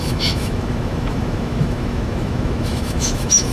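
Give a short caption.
Light clicks and taps of small watchmaking tools and parts being handled on the bench.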